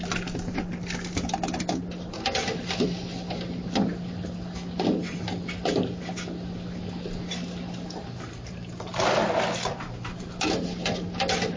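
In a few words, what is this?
water splashing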